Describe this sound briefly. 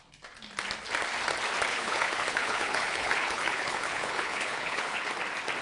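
Audience applause.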